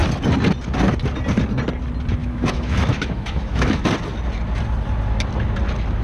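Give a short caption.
Scrap metal clattering and banging as pieces are pulled and dropped out of a pickup bed, in irregular knocks, over a steady low engine rumble.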